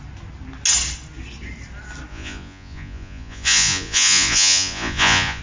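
Steel sidesword blades clashing: one sharp clash about half a second in, then a quick flurry of four clashes near the end, each ringing briefly.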